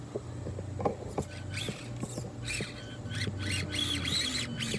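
Axial SCX24 1/24-scale RC crawler's small electric motor and gears running with a low hum as it crawls over rocks, with scattered clicks of the tyres and chassis on the stones, its pitch sinking slightly near the end. Short high bird-like chirps come in over it from about two seconds in.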